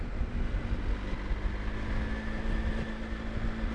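Wind rumbling on the microphone with road noise while riding along, and a steady hum that comes in about a second in.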